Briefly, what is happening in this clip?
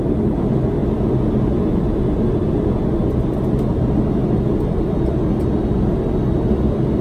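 Steady, loud rush of airflow and engine noise inside a Boeing 767-300's flight deck in flight on approach to land, deep and even, with a faint steady hum above it.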